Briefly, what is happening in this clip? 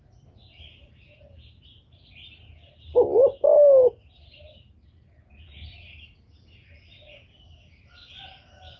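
Female spotted dove cooing.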